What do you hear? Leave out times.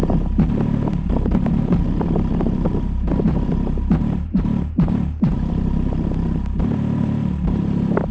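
Logitech Z333 subwoofer playing a bass test at high volume.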